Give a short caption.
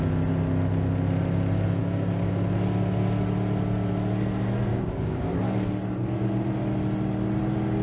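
B-Modified dirt-track race car's engine at racing speed, heard from inside the cockpit. The revs climb and hold high.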